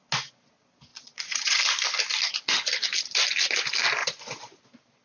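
Crinkling and rustling of a trading card pack wrapper and cards being handled, with a few sharp snaps among it, after a short click about a third of a second in.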